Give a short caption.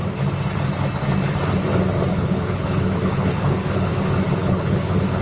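Pontiac Firebird's 383 stroker LT1 V8 idling steadily, still cold and steaming, heard first at the tailpipe and later at the open engine bay.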